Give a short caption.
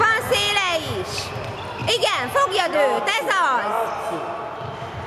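A handball bouncing on a wooden sports-hall floor during play, with players' and spectators' voices calling out throughout, echoing in the large hall.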